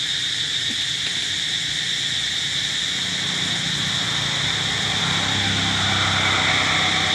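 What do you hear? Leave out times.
A high, steady insect chorus that grows gradually louder.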